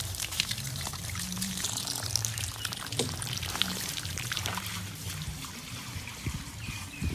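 Water pouring from a watering can onto plants and soil in a pot, splashing and trickling, then dwindling to scattered drips, over a faint low hum.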